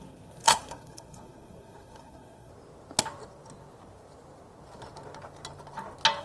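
Four short, sharp clicks of pliers working a plastic retaining clip on a car's rear ride-height sensor mount: one about half a second in, one near the middle, and two close together near the end.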